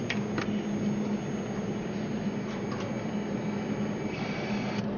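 Factory assembly-line ambience: a steady mechanical hum with a few sharp metallic clicks, the loudest shortly after the start, and a faint high whine that stops about four seconds in.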